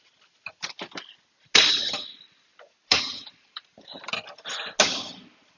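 Plastic engine cover on a Mercedes V8 being pressed down onto its mounting pins. Three sharp snaps come about a second and a half apart as the pins seat in their grommets, with lighter clicks between them.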